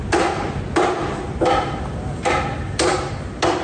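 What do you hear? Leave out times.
A butcher's cleaver chopping meat on a wooden block.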